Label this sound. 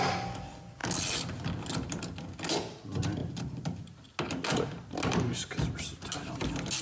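ratchet wrench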